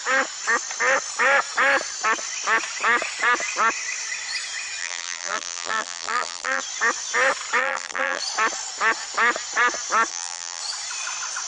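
A duck quacking in two runs of about a dozen calls each, two or three a second, the calls growing louder through each run. A soft, fast trill follows near the end.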